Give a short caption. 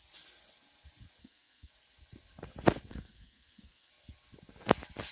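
Small sharp clicks from handling the piercing tools and jewelry, over a steady hiss.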